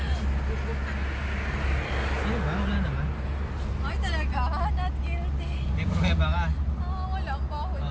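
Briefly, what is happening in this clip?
Steady low rumble of a car's engine and tyres heard from inside the cabin while driving.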